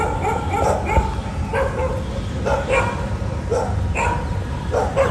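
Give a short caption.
A dog barking: a string of short barks at irregular intervals.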